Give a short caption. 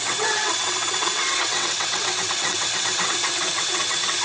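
An Ultimaker 3D printer at work: its stepper motors whine in short, constantly shifting pitches as the print head moves back and forth, over the steady hiss of the print-head cooling fans.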